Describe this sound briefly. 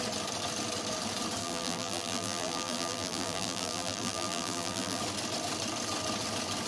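Commercial planetary mixing machine running at a steady speed, its motor and gearing giving a constant hum with a few steady tones as the whisk beats sponge cake batter in a steel bowl.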